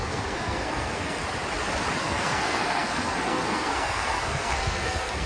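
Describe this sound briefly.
Sea waves breaking and washing onto the beach.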